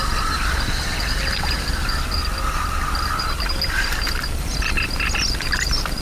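Lakeside evening chorus: insects chirring steadily in a high thin tone while frogs call, with a run of short croaking calls near the end, all over a steady low rumble.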